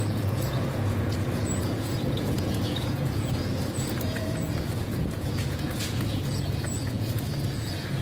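Feral rock pigeons pecking seed from a bare palm: faint, scattered quick clicks and taps of beaks on seed, over a low steady hum.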